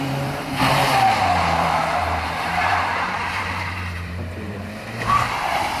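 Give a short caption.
Kia Cerato Koup's tyres squealing and skidding on a sandy road surface as the car is drifted in circles, with its engine revving up and down between slides. The squeal comes in three stretches.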